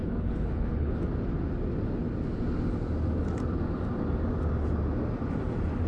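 Steady rumble of city street traffic, buses and cars running past, with a few faint clicks over it.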